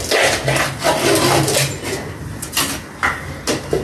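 Kitchen clatter: a string of short, light knocks and scrapes as dishes and utensils are handled on a counter.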